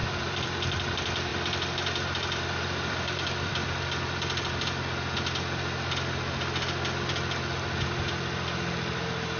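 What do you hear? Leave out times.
Tractor diesel engine revved up and held at steady high speed, driving the hydraulics that tip the trolley bed to dump its load of sand.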